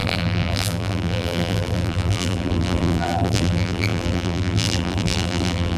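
Intermodal container freight train passing close by: a steady rumble of the flat wagons' wheels on the rails, with occasional sharp clicks.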